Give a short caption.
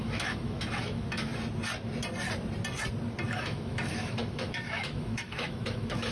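Metal spatulas scraping and clinking on a large flat tava griddle as rice pulao is stirred and chopped, with many quick, irregular clicks over a steady low hum.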